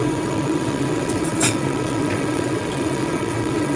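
Steady mechanical hum with faint steady tones, with a single sharp click about one and a half seconds in and a few faint ticks just before it, during grooming work around a poodle's eye.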